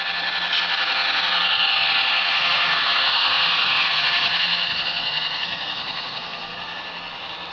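HO scale model freight train rolling past, its metal wheels rattling and clattering over the track joints with a quick rippling beat. It grows louder as the locomotives and first cars pass, then fades as the rest of the train goes by, with one sharp click about half a second in.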